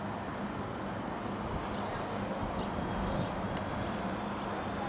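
The Boeing 727-200 freighter's three Pratt & Whitney JT8D jet engines are heard from a distance during touchdown and rollout, a steady rumble with no rise or fall. A few faint high chirps sound over it in the middle.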